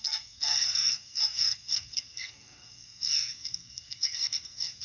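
Short, irregular scratchy strokes of a file working a hardened acrylic nail sculpture, with pauses between strokes.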